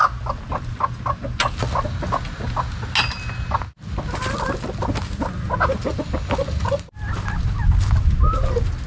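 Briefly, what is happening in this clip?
Chickens (Rhode Island Red and native hens) clucking in many short calls, with a few sharp clicks mixed in.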